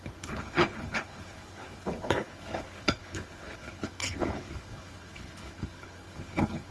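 Knife and fork cutting through pancakes, clinking and scraping against the plate in irregular clicks, the loudest near the end.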